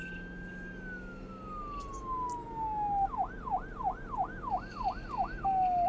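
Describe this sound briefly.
Emergency vehicle siren: a slow wail that rises.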